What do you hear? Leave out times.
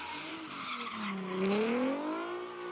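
Car engine revving hard.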